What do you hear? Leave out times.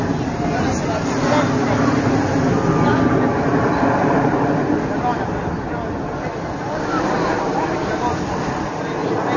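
Formation of Aermacchi MB-339 jet trainers with turbojet engines roaring overhead during an aerobatic display.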